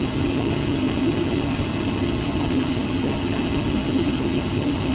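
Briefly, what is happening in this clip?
Steady electrical hum of running aquarium equipment, with a low fluttering rumble and a few faint clicks.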